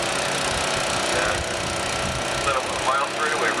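Vintage unlimited hydroplane's Rolls-Royce piston aircraft engine running at speed, heard from a distance as a steady drone. Faint voices sound over it partway through.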